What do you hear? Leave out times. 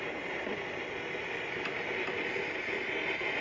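Slices of rolled lamb-rib kebab sizzling steadily on a hot cooking stone.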